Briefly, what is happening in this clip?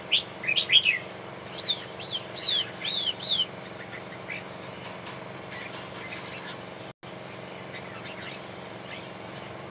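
Caged red-whiskered bulbuls chirping in short bursts of quick rising and falling notes.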